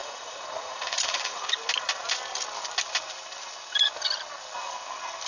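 Sharp clicks and light taps of makeup tools and containers being handled, the loudest about a second in, with a couple of short high squeaks around three and a half seconds in.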